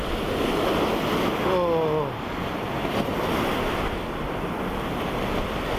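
Sea waves breaking and washing over shoreline rocks, a steady loud rush of surf mixed with wind buffeting the microphone.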